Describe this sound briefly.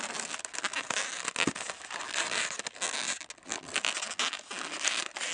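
Latex twisting balloons rubbing and scraping against each other and against fingers as a balloon nozzle and tail are stretched and tied into a knot: a continuous scratchy rustle broken by many small clicks.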